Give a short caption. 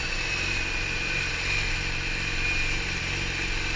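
Yamaha YZF-R6's 600cc inline-four engine running at low road speed.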